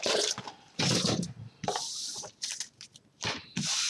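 Trading-card booster packs and cards being handled: several short papery rustles and crinkles, with a sharp tap about three and a half seconds in.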